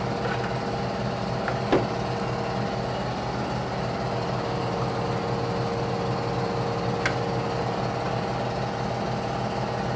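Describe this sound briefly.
Air compressor running steadily.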